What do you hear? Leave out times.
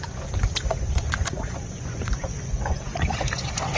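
Hands and a plastic basket working through shallow muddy water: irregular squelches, splashes and wet slaps as mud and water are scooped, over a steady low rumble.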